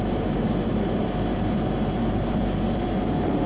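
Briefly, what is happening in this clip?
Steady mechanical room hum with a constant low tone, like running machinery.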